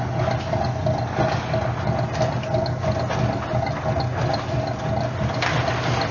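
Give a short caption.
Aloe leaf washing machine running steadily: a motor hum with a light regular ticking, as water jets spray the leaves.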